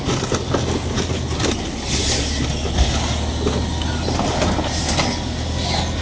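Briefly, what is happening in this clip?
Natural-gas automated side-loader garbage truck.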